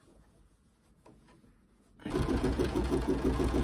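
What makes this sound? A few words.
embroidery machine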